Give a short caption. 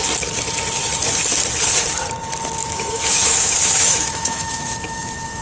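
Axial SCX10 radio-controlled scale crawler driving over dry leaves: the electric motor and gears give a steady whine while the tyres crunch and rustle through the leaf litter.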